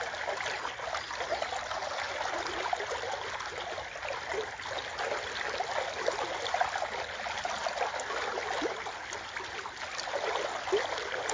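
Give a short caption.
Shallow river running over a rippling riffle of its bed, a steady babble of moving water.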